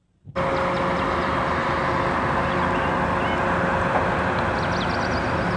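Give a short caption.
Pair of CSX diesel locomotives running as they pull a double-stack container train, a steady engine drone with a steady high whine, slowly growing louder as it approaches.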